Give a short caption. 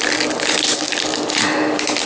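Foil booster-pack wrapper of a Pokémon trading card game pack crinkling and crackling as hands pinch and pull at its tightly sealed top, trying to tear it open.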